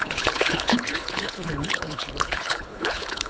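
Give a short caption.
Water splashing and gurgling around a hand as a trout is released into a shallow stream.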